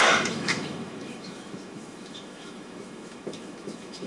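A single sharp knock just after the start, echoing briefly in the room, followed by a few faint ticks of a marker writing on a whiteboard near the end.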